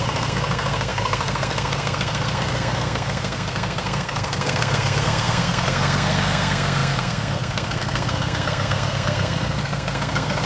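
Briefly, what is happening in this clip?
Saab 9-3's four-cylinder ecopower engine idling steadily.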